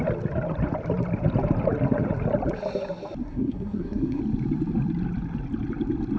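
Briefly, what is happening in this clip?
Scuba regulator breathing heard underwater.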